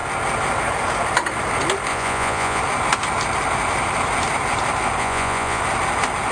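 A boat's engine running steadily, with a few sharp clicks from gear on deck.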